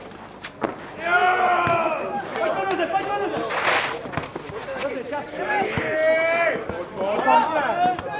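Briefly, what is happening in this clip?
Nohejbal players shouting to each other during a long rally, with sharp knocks of the ball being played.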